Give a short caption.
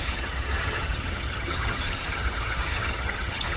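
Kayak being paddled at sea: paddle strokes and water rushing along the hull.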